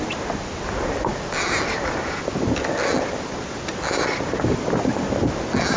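Hobie Mirage pedal drive being pedalled in reverse: a short swish with each stroke, repeating about every one and a half seconds, with a few faint clicks between.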